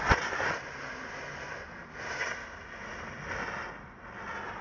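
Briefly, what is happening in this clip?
Safety-match heads on a homemade rotating cardboard firecracker flaring and fizzing as it spins.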